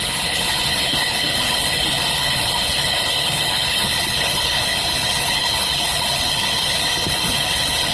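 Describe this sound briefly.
Anniversary clock's gear train running free under the mainspring with the escapement taken out, a steady whir as the hands spin round the dial.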